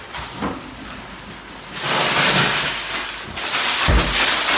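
Rustling and handling noises from someone moving about the kitchen, then a single dull thump about four seconds in.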